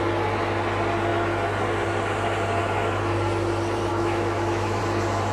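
Powder coating gun spraying powder with a steady hiss of air over an even machine hum.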